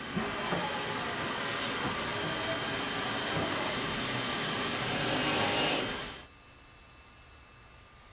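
Haas CNC mill machining a billet aluminum engine-block girdle: a steady hissing machine noise that cuts off abruptly about six seconds in, leaving only a faint low hum.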